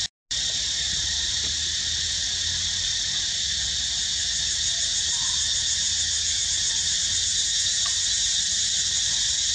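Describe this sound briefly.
Steady high-pitched chorus of forest insects, a continuous buzz on several pitches at once.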